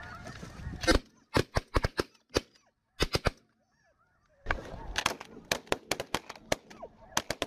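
Snow geese honking, then several shotguns firing in rapid volleys at the flock: many sharp blasts in two clusters, with a short quiet gap between them.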